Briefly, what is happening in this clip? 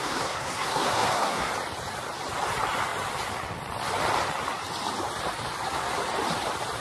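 Small waves washing up on a sandy beach.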